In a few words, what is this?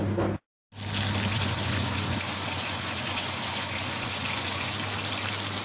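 frying burgers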